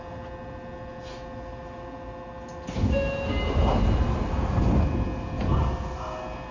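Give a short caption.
Yokohama Municipal Subway 3000A train with Mitsubishi GTO-VVVF drive: a steady hum of several held tones.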